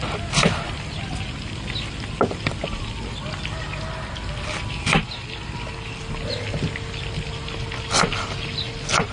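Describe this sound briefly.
A large knife cutting pineapple on a wooden chopping board.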